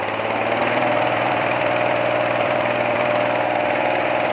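Small gasoline engine of a hot air balloon inflator fan running steadily, just after starting, picking up slightly in the first second.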